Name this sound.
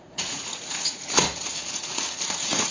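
plastic bag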